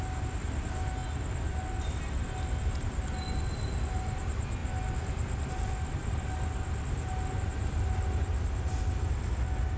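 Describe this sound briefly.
State Railway of Thailand GE 'GEA' class diesel-electric locomotive (CM22-7i) idling with a steady low rumble and a faint high whine.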